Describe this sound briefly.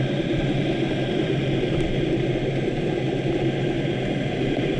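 Steady muffled underwater rush with a low hum, as heard through an underwater camera housing.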